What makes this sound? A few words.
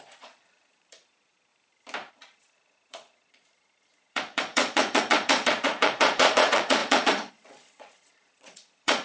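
knife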